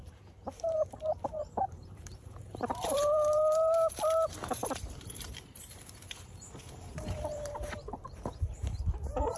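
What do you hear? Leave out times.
Chickens calling.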